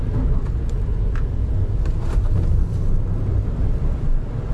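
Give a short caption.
Car on the move heard from inside the cabin: a steady low rumble of engine and tyre noise, with a few faint clicks and rattles.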